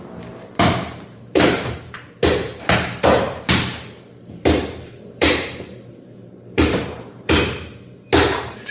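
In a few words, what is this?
chopping block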